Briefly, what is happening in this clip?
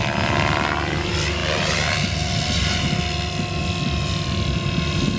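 SAB Goblin 630 electric RC helicopter flying 3D aerobatics. The main rotor chops and whooshes over a steady motor and gear whine, and the sound sweeps up and down in pitch again and again as the blades load and unload through the manoeuvres.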